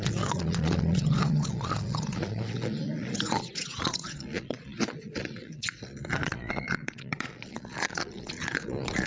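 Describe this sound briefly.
Close-miked biting and chewing of a crumbly white food: a dense run of crunches and crackles.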